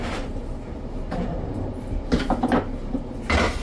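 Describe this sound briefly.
Hands working a plastic whole-house water filter housing.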